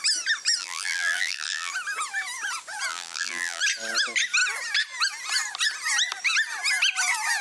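A litter of Cavalon puppies (Cavalier King Charles spaniel × papillon cross) whining and yipping all at once, a dense, unbroken chorus of high-pitched squeals. They are excited by a person arriving at their pen.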